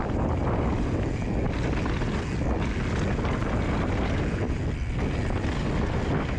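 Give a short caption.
Mountain bike running down a dirt trail: steady wind rush on the microphone mixed with tyre and rolling noise.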